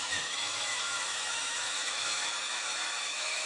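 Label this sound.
angle grinder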